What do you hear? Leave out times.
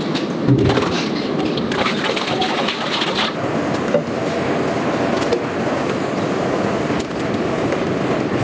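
Busy food-factory noise: continuous clattering and rattling of machinery and steel bowls.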